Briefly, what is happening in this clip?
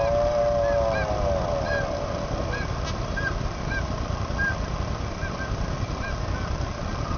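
Seabird colony calls at a bird cliff.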